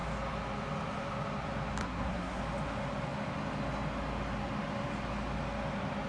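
A bank of three water-cooling pumps running, a steady whirring hum with faint constant tones. A short knock comes right at the start.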